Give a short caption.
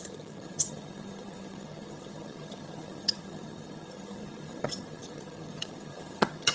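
Cooked crab legs being cracked and picked apart by hand and eaten: about a dozen sharp cracks and clicks, irregularly spaced, over a steady low hum.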